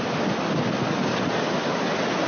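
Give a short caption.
Ocean surf washing up a shallow beach.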